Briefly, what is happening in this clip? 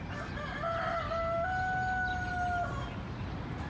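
Rooster crowing.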